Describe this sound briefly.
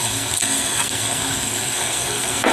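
Sliced bitter melon (ampalaya) frying in oil in a metal pan: a steady sizzle with sharp pops of spitting oil.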